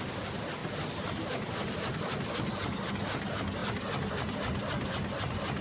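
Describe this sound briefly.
High-speed plastic bag making machine running.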